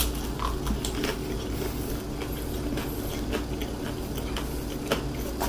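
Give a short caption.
A person biting into a hard taco shell and chewing it.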